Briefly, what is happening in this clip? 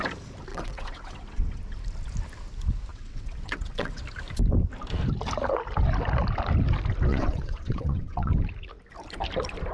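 Canoe paddle strokes dipping and splashing, with water swishing and lapping along the wooden canoe's hull, in an uneven rhythm.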